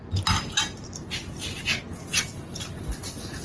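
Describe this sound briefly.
A steel serving spoon clinking against a ceramic bowl and plate while chicken curry is served.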